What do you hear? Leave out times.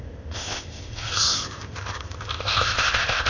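Coarse succulent potting grit being handled in a plastic scoop.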